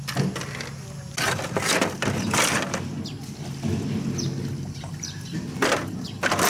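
Plastic scooter body panels clattering and knocking against each other and the wicker basket as they are handled and stacked, in several bursts of knocks and scrapes.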